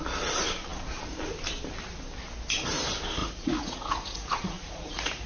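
Eating by hand: chewing with wet lip smacks and small mouth clicks, and fingers scooping rice against a plastic plate, in short rustling scrapes.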